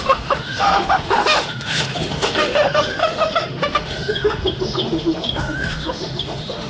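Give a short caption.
Chickens clucking and squawking as they are handled and put into a coop.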